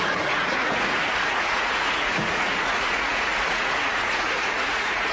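Sitcom studio audience applauding steadily.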